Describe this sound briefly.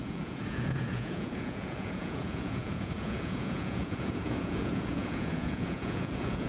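Daelim Daystar 125cc V-twin motorcycle running at a steady cruising speed, its engine mixed with wind and tyre rush.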